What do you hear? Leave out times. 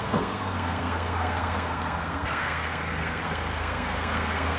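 A long metal poker clanks against the tandoor as the coals are stirred: one sharp, ringing knock with a lighter one just after.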